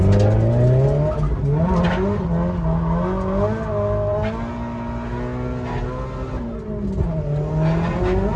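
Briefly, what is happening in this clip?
A car engine heard from inside the cabin, revving hard on a circuit.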